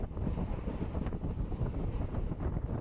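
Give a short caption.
Indian Railways passenger express train running at speed, heard from on board: a loud, steady rumble and clatter of wheels on the rails, with wind buffeting the microphone.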